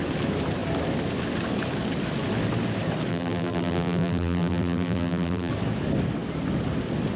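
Steady outdoor street ambience on a pedestrian mall, dominated by an even hiss, with one short knock about five and a half seconds in.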